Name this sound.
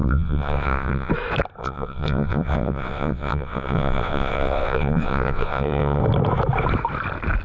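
water splashing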